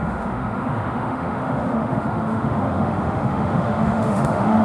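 Diesel locomotive engine running as the locomotive rolls slowly closer, a steady drone that grows louder throughout.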